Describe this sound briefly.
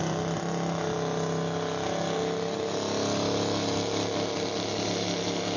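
Turbocharged diesel pickup engine running under full load while pulling a sled.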